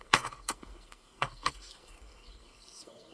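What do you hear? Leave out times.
Honey bees buzzing steadily around an opened hive as a frame covered in bees is lifted out.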